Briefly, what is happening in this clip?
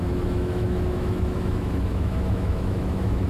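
Spec Miata's four-cylinder engine heard from inside the cabin, pulling under load. Its note climbs slowly for most of the stretch.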